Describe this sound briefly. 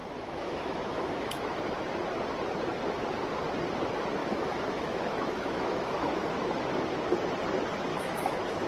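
Shallow, rocky river rushing over stones: a steady rush of fast water.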